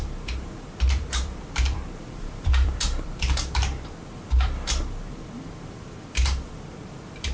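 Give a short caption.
Computer keyboard typing in irregular short runs of keystrokes with pauses between them, each run carrying a dull thud as the keys bottom out.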